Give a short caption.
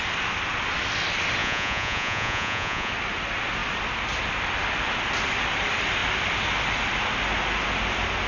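Steady hiss and low rumble of dense city road traffic running continuously beneath a pedestrian overpass.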